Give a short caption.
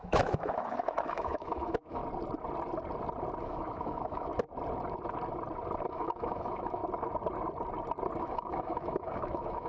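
Steady churning and bubbling of water heard underwater, from a swimmer's freestyle kick and arm strokes.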